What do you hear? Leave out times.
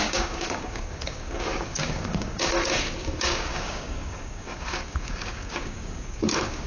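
A few sharp clicks and clatters of hands handling jumper leads and their connectors.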